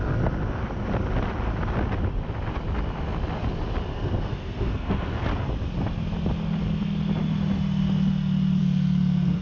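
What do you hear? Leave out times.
Motorcycle engine running at a steady cruise on the move, with wind rushing past.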